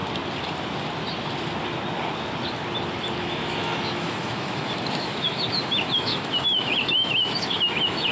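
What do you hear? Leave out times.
A small songbird singing.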